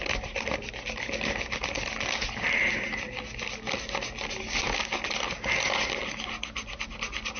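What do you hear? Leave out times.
Rubber eraser rubbing back and forth on journal paper, erasing pencil guide lines in quick, uneven scrubbing strokes.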